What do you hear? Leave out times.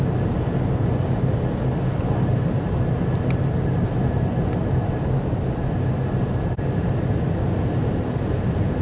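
Steady cabin noise of a car driving at motorway speed, heard from inside the car as a loud, even low drone.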